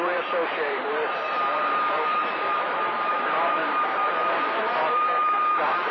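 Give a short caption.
CB radio on channel 28 receiving distant skip: a steady static hiss with garbled, unintelligible voices of far-off stations, crossed by steady whistle tones from other carriers.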